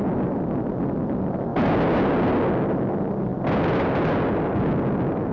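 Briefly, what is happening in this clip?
Heavy explosions: sudden loud blasts, each trailing off into a long rumble.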